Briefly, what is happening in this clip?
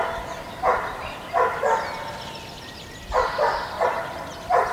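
A young dog barking and yipping in repeated bouts of short, high calls.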